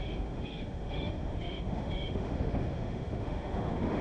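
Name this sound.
wind noise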